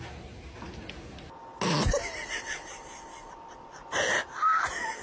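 A dog sniffing hard at a person's foot: three loud, short sniffs, one about one and a half seconds in and two more close together near the end.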